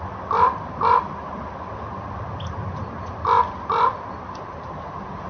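Crow cawing: four short caws in two pairs, the pairs about three seconds apart.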